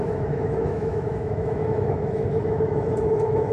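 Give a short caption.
Bozankaya electric multiple unit running, heard from inside the car by the doors: a steady rumble of wheels on rail with a whine from the traction equipment and scattered light clicks.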